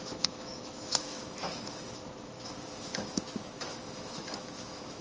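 A few faint, sharp clicks and ticks over a low steady hum.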